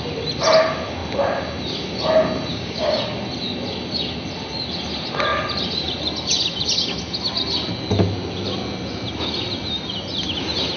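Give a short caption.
Small birds chirping and twittering in the open air.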